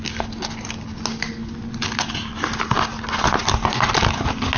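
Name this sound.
paper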